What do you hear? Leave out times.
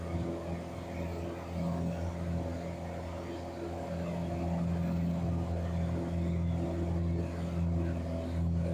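Engine and propeller drone of a Piper PA-28 Warrior single-engine light aircraft heard inside the cabin in cruise.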